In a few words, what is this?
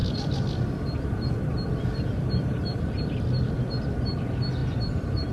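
outdoor ambience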